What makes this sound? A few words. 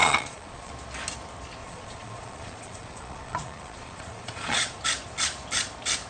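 hammer and anvil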